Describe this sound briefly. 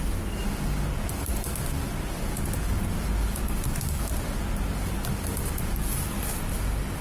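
Typing on a computer keyboard: irregular runs of quick keystroke clicks, with a low steady hum underneath.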